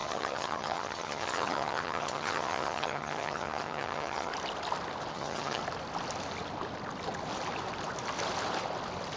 Ptasi Raj, Gdańsk, Poland - Grobla
Grobla rec. by Rafał Kołacki